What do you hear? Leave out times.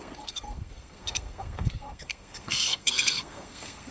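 Birds calling in short, repeated high-pitched bursts.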